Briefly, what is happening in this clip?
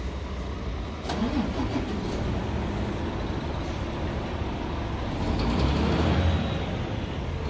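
Heavy diesel truck running steadily, a low hum.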